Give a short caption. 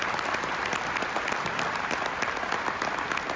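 Audience applauding: many people clapping together, loud and steady.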